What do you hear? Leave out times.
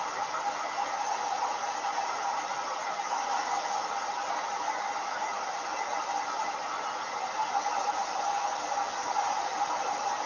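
Handheld hair dryer running steadily on a canvas to dry wet black paint.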